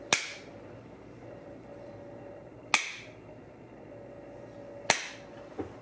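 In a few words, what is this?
clapper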